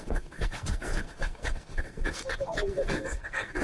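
A motorcycle rider panting hard right at a helmet-mounted microphone, in quick uneven breaths, with a short voiced groan about two and a half seconds in.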